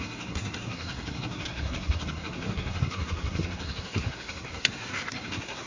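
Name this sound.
dog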